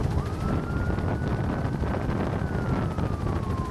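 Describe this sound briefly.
Helicopter cabin noise: the steady drone of the rotor and engine.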